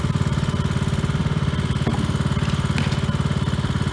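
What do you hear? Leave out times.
Small vehicle engine idling steadily, an even, rapid chugging pulse that does not rise or fall.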